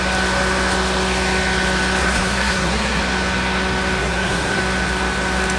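Several small USB desk fans running together: a steady whir of air through the plastic blades with a constant motor hum and a faint high whine.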